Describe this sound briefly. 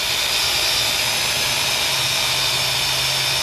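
Handheld rotary tool with a buffing wheel running steadily against a motorcycle's aluminum cylinder head fins, polishing them with compound; a steady high whine.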